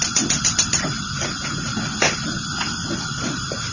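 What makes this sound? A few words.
gas stove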